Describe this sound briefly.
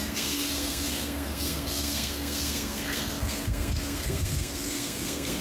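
Kittens scrabbling at and dragging a sandal across a tile floor: repeated short, scratchy rubbing and scraping noises over a steady low hum.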